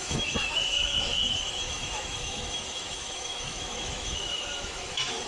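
Long metal ladle scraping through khichuri in a large iron kadai, a metal-on-metal squeal, over a steady low rumble. Two sharp clinks come near the end.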